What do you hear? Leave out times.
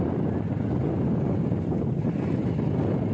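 Wind rushing over the microphone of a moving 90cc motorcycle, with the engine's drone underneath.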